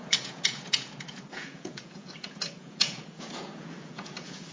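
Irregular sharp metal clicks and taps as the mesh radiator screen of a New Holland TL100 tractor and its fasteners are worked loose by hand, the loudest click about two and a half seconds in.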